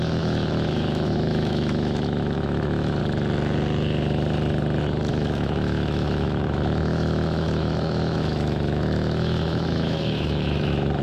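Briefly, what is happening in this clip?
Echo SRM-225 two-stroke string trimmer running at steady high speed, its line cutting grass.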